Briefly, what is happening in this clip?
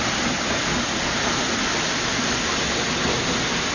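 A waterfall pouring at close range: a loud, steady rush of falling water and spray.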